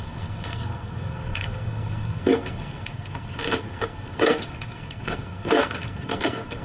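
Knife cutting through semi-hard, partly cured fiberglass around a steel mower deck's opening: several sharp, crackling snaps at uneven intervals from about two and a half seconds in as the blade trims the resin and glass.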